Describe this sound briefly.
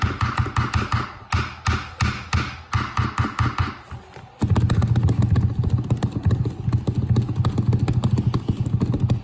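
Keys of a lubed Razer Huntsman Mini optical keyboard being pressed rapidly, giving fast clattering trains of keystrokes in several bursts with short pauses between.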